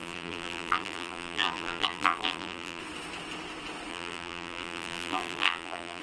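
Stainless-steel bowls clinking and scraping in short, light knocks, about eight of them spread over several seconds, as an ingredient is tipped from a small steel bowl into a large steel mixing bowl, over a steady background hiss.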